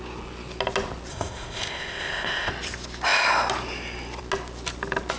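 Paper rustling as a sheet is handled at a lectern, with scattered small clicks and knocks; the loudest rustle comes about three seconds in.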